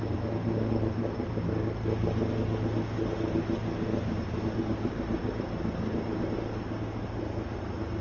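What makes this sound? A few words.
engine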